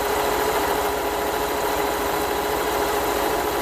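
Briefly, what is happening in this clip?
Milling machine cutting metal: the spindle turns at about 800 rpm and the cutter takes a deep cut, giving a steady, loud grinding whine with a constant pitch over the machine's hum.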